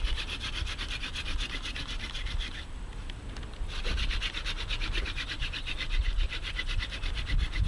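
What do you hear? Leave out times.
Hand drill in use: a hazel spindle spun between the palms, its tip grinding on a wooden hearth board in a steady rasping rub as friction builds up an ember.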